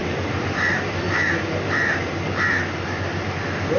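A bird calling outdoors among trees: four short, evenly spaced calls, starting about a second in and coming a little more than half a second apart, over a steady low background hum.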